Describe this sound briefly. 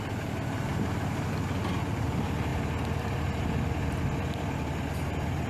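Cummins ISX 14.9-litre inline-six turbo diesel of an International 9400i semi truck running steadily.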